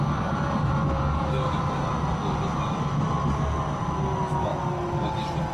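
Electric tram running on its rails, heard from on board: a steady rumble of wheels on track with a motor whine that slides slowly down in pitch as the tram slows.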